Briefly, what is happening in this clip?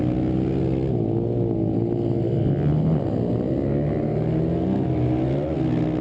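Dirt-track racing motorcycle engine heard up close from the rider's helmet, running hard, its pitch rising and falling over and over as the throttle is worked through the turns.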